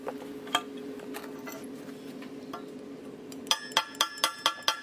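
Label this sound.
arc welder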